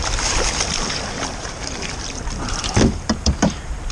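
Water streaming and dripping from a landing net as it is lifted out of the sea. About three seconds in comes a loud knock, followed by a few lighter knocks, as the net and fish come aboard the plastic kayak.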